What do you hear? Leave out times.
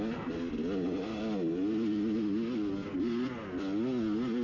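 Dirt bike engine running under way.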